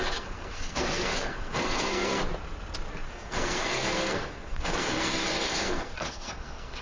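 Electric winch motor whining in short stop-start spells of about half a second to a second each, paying out a strapped car down transporter ramps a few centimetres at a time.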